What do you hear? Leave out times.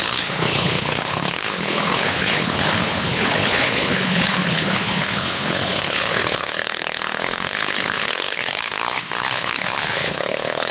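Engines of off-road race machines running and revving, with a thick noisy rasp throughout.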